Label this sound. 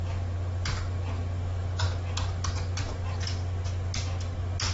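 keyboard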